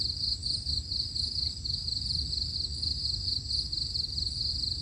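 Insects chirping in a steady, rapidly pulsing high trill, over a low background rumble.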